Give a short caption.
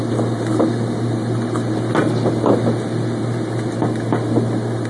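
Muffled rush of dust-storm wind heard from indoors over a steady low hum.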